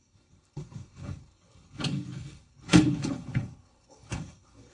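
A drawer of an assembled chest of drawers is slid out and handled, giving a series of knocks and scraping clatter against the cabinet. The loudest bump comes about three seconds in.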